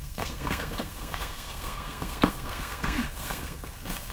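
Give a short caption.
Scattered rustling and light knocks of a person moving about and handling things.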